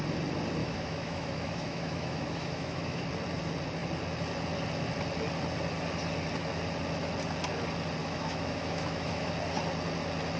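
A steady low mechanical hum, as of a motor running, with a few faint clicks.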